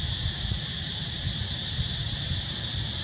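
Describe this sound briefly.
Steady high-pitched insect chorus in two unchanging bands, over a low rumble that swells now and then.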